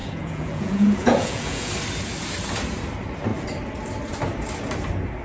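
Soft, steady rustling and crinkling of packing paper and artificial floral picks as they are handled and packed into a plastic storage bin.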